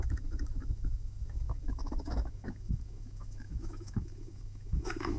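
Cloth rag buffing dried Rain-X off a motorcycle helmet visor: faint rubbing and soft scuffs, with small knocks from the helmet being handled.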